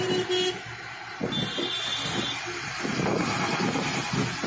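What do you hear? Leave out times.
Road traffic heard from inside a moving vehicle: fluctuating engine and road noise.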